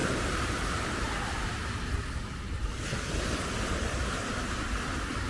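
Small sea waves washing onto a sandy beach in a steady hiss of surf, with wind rumbling on the microphone.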